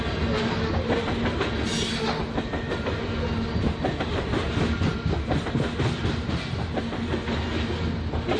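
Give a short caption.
Loaded grain train's covered hopper cars rolling past close by: a steady rumble of steel wheels with clickety-clack over the rail joints, and several brief high-pitched squeals from the wheels on the rail.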